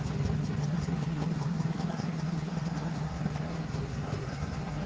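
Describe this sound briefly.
Freshly rebuilt Albin 411 marine petrol engine running on a test stand, idling steadily.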